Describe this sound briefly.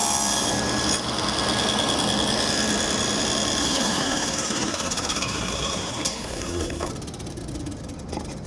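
Table saw with a dado blade set starting up and cutting rabbets across the ends of drawer fronts and backs.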